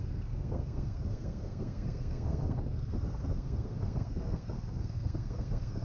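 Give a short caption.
Wind buffeting the microphone over the running single-cylinder engine of a Suzuki Gixxer 155 motorcycle, ridden at about 30 km/h over a rough dirt and gravel road. It is a steady, loud noise with no break.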